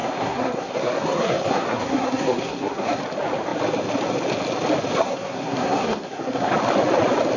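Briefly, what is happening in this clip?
Wind rushing over the microphone of a handlebar-mounted camera on a moving road bike, mixed with tyre noise on asphalt.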